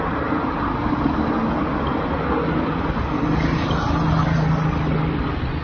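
Busy road traffic: motor vehicle engines running close by, a steady hum over road noise that grows a little louder about three to four seconds in.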